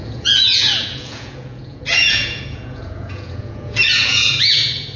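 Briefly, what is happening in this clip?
Indian ringneck parakeets calling.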